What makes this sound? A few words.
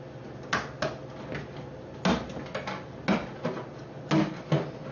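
plastic handling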